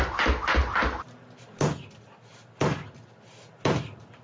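Jump rope skipping on a rubber-matted floor: the rope and feet strike the floor about five times a second. After about a second and a half this gives way to single heavy thuds about once a second, each trailing off briefly.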